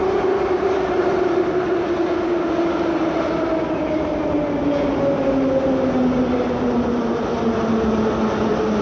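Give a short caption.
Moscow metro train pulling into the station and braking.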